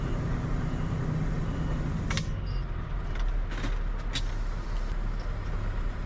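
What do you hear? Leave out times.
Peterbilt 379 semi truck's diesel engine running steadily.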